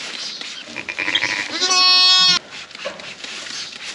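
A sheep bleating in a lambing pen: one loud, steady-pitched bleat about two seconds in, just under a second long, with a fainter call shortly before it.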